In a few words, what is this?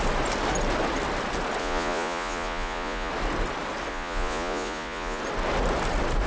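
hailstorm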